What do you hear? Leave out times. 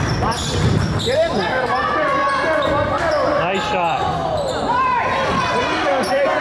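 Basketball game sounds in a large gym: the ball bouncing on the hardwood court, sneakers squeaking and indistinct players' shouts, with the hall's echo.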